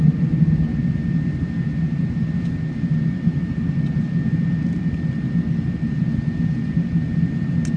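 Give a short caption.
Cabin noise of an Emirates Airbus A380-800 airliner climbing after takeoff: a steady low rumble from its four engines and the airflow, with a thin, steady high tone above it and a few faint clicks.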